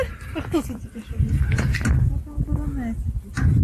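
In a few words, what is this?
animal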